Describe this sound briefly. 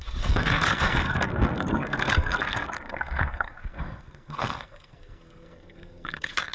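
Water sloshing and splashing around an action camera held at the surface of a lake, with heavy rumbling knocks of water against the camera housing.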